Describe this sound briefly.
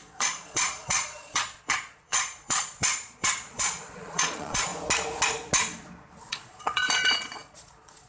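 Hammer tapping the metal end cover of an electric motor to seat it onto the housing.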